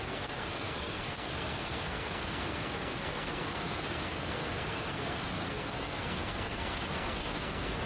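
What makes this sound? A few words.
noise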